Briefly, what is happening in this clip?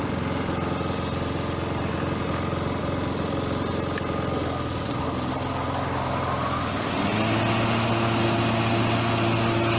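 Toro Timemaster lawn mower's Toro 1000 Series GTS single-cylinder petrol engine running steadily on a test run after a new blade brake clutch cable.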